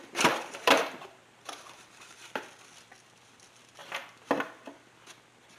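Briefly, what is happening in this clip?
Cardboard box and plastic pump parts being handled during unboxing: rustling, scraping and scattered knocks.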